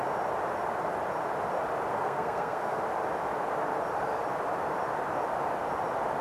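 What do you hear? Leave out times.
Steady outdoor background rumble, an even noise that holds at the same level with no distinct events.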